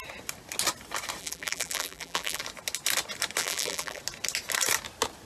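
Small plastic wrapper crinkling and crackling in the fingers as a tiny metal charm is unwrapped, in irregular bursts that stop about five seconds in.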